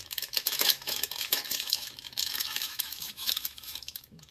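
Plastic packaging crinkling steadily as it is handled, a dense crackle of small clicks.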